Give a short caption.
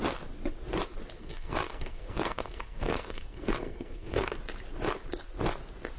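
Frozen matcha ice being bitten and crunched in the mouth.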